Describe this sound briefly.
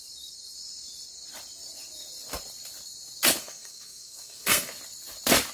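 A steady, high-pitched insect chorus, pulsing evenly.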